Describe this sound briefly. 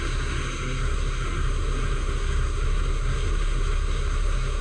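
Milling machine running while an end mill cuts a metal block for an anchor windlass bearing carrier. A steady motor hum and hiss carry through.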